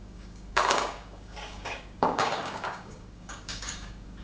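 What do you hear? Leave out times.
Metal clanks and rattles from an angle grinder fitted with a long metal handle being handled on a board, not running.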